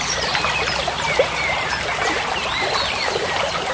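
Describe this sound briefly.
Running water trickling and burbling steadily, like a small stream, with many small splashy ticks.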